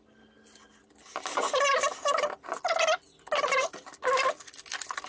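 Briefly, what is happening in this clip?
A glued plastic phone back panel being pried and cut away with a thin plastic sheet and blade: many small irregular clicks, ticks and scraping crackles as the adhesive gives way.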